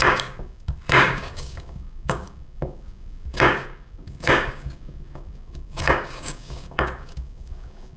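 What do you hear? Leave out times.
Chef's knife chopping raw potato and red onion on a wooden cutting board.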